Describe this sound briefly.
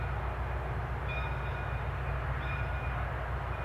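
Baldwin 0-6-0 steam locomotive working with its train, a steady hiss of venting steam over a low rumble.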